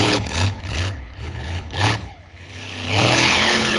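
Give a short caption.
Monster truck engine revving hard, its pitch climbing and falling again and again through wheelies and donuts.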